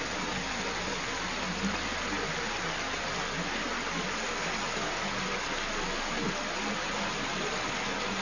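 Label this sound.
stream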